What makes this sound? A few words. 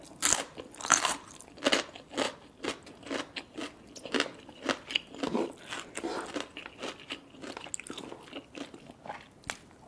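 chewing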